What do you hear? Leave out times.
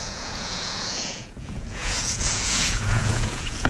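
Skis hissing through snow in three surges, one for each turn, over a steady rumble of wind on the camera's microphone.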